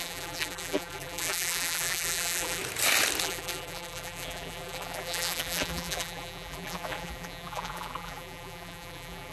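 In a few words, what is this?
footsteps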